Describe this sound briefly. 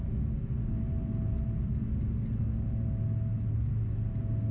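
Cabin noise inside a Bombardier CRJ-200 regional jet climbing after takeoff: a loud, steady drone with a low hum from its turbofan engines and the rushing air.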